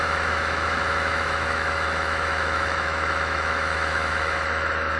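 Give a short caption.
Paramotor engine and propeller running steadily in flight.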